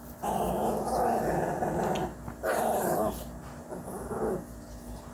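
Small shaggy dogs scuffling while one tries to mount the other, with a dog growling in a rough, drawn-out rumble. A sudden, louder, sharp outburst comes about two and a half seconds in, and another just before the end.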